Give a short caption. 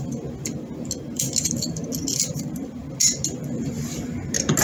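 Small-diameter dry clutch clinking in the hands as it is handled.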